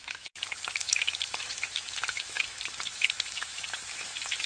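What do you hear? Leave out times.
Hot oil sizzling and crackling around a whole plucked bird deep-frying in a clay pot.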